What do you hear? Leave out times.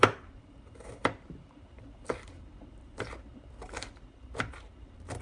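Kitchen knife chopping garlic cloves on a plastic cutting board.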